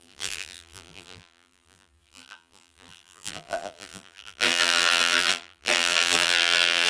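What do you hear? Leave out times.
Electric blade coffee grinder chopping fresh ginseng and dried jujubes: a few light clicks and scrapes of handling.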